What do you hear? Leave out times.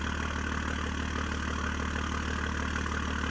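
Cummins diesel pickup truck engine cold-starting after sitting about a week.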